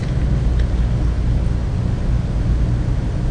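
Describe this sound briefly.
A steady low rumble, like a fan or motor running, with a few soft clicks and taps as pieces of radish and fish are set into a pot.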